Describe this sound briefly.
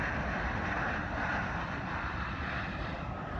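Jet engines of a landing Boeing 787-10 airliner.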